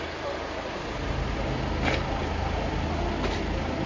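A vehicle engine idling nearby with a low steady hum that grows louder about a second in, with two short clicks.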